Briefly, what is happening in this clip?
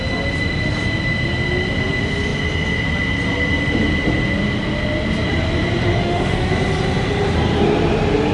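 Kaohsiung MRT electric train heard from inside the car, picking up speed.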